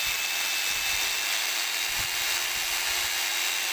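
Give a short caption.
Angle grinder running at speed with a CD mounted as its cutting disc, grinding into a wooden dowel: a steady high whine over a rasping hiss. The pitch sags slightly now and then as it bites. The plastic disc is wearing away and melting into strands instead of cutting cleanly.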